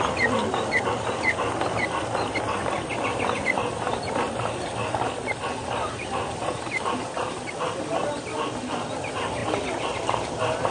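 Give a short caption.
Rolling clatter of a G-scale garden train's wheels on the track, heard from a car riding in the train.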